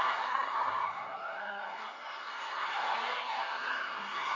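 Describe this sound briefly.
A crowd of fans screaming and cheering, many high voices at once, swelling and easing a few times.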